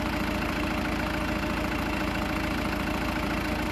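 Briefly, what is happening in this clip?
Zetor 7340 Turbo tractor's turbocharged diesel engine running at a steady speed, its pitch and level unchanging.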